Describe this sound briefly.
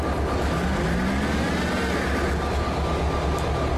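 A heavy diesel engine running with a steady low throb.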